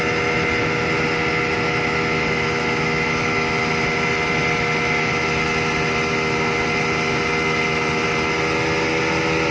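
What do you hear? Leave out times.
Yamaha 200 hp two-stroke V6 outboard motor running at a steady high throttle, with the rush of water and spray from the boat at speed.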